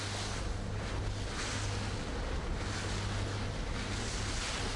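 Open-sea wind and water noise: waves washing and wind buffeting the microphone in rushes that swell and ease every second or so, over the steady low hum of a trolling sport-fishing boat's engine.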